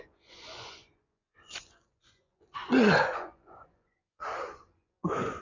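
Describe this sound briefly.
A man grunting and gasping with exertion while straining through a set of weightlifting.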